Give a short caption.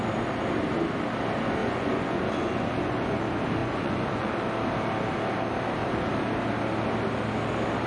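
Steady mechanical drone of running machinery, with a constant low hum underneath and no rise or fall.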